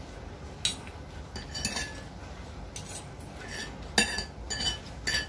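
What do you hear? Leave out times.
Cutlery clinking and scraping on a plate while scooping up the last of the quinoa and curry.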